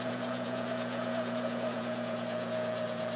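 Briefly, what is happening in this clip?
A 1955 Hiller piston helicopter running on the ground with its main rotor turning: a steady engine drone with a whine that slowly falls in pitch.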